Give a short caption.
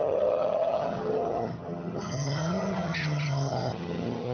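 Mazda rotary engines revving hard in a run of short clips, their pitch climbing and dropping again and again.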